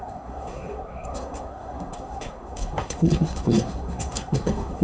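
Steel bicycle spokes clicking and tapping against the hub and rim as a wheel is laced by hand, with a cluster of louder knocks about three seconds in. Two faint short squeaks about a second in.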